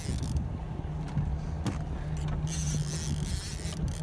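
A boat's motor runs with a steady low hum, while a fishing reel is cranked in short spells against a hooked fish, its gears giving a light rattle.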